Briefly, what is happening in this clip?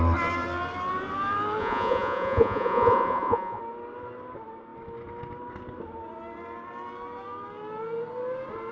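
2013 Formula 1 cars' 2.4-litre V8 engines at high revs under hard acceleration. One car comes through loud.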